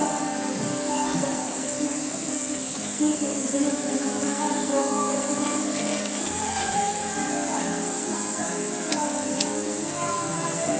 Каптаруны, Беларусь - Naka's performance during Chronotop art festival
2 July 2016, 20:40